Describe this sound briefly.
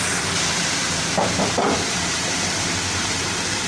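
Onion masala sizzling and bubbling in a black pan on the stove.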